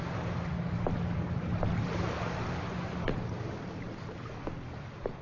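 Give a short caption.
Steady rushing background noise.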